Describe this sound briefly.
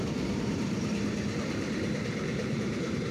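ER9M electric multiple unit running past close by: a steady rumble of wheels and running gear.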